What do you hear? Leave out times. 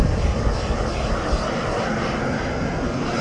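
Propane shrink-wrap heat gun burning steadily with a constant rushing noise, its hot air shrinking the plastic boat wrap tight.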